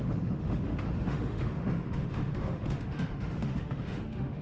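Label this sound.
roller coaster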